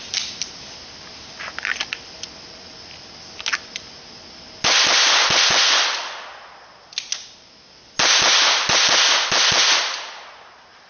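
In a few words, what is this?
gunshot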